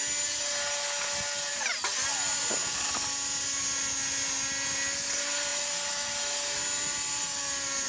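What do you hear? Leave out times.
Table saw running with a steady whine made of several tones.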